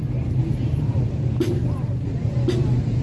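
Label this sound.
drum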